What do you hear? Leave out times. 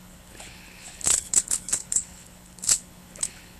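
Handling noise from a composite baseball bat being turned over by hand: irregular clusters of sharp clicks and taps, as from fingers and the plastic wrap on the bat.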